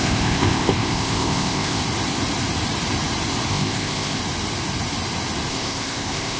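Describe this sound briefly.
Steady rush of a creek pouring over low limestone ledges.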